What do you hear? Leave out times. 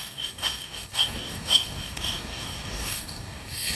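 Nuts and seeds being tossed in a small steel pan over a fire.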